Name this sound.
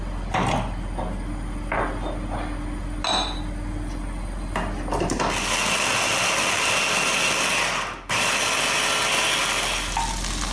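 frying pan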